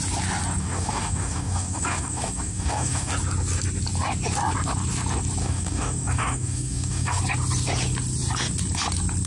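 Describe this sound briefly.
Two dogs playing in grass, panting with mouths open, with scuffling and rustling as they move.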